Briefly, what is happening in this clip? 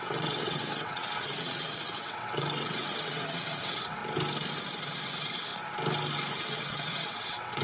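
Wood lathe turning a large wooden blank while a long hand-held turning tool cuts into it, shavings tearing off: a rough, hissing cutting noise over the lathe's steady hum.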